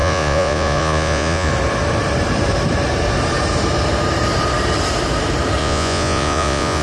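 Airbus A380's four Rolls-Royce Trent 900 turbofans running at takeoff thrust: a steady, loud rush with whining tones that climb slowly in pitch as the aircraft begins its takeoff roll.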